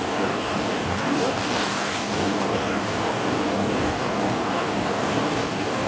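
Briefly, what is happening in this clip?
Steady sizzling hiss of skewered eel fillets grilling over hot charcoal.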